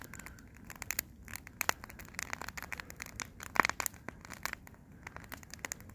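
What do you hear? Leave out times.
Wood campfire crackling, with irregular sharp pops and snaps as sparks fly up.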